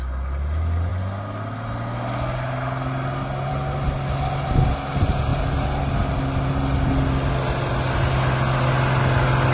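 Old Toyota Land Cruiser four-wheel drive driving slowly through a muddy puddle towards the microphone, its engine note steady and growing louder as it comes closer. Water splashes from its wheels around the middle.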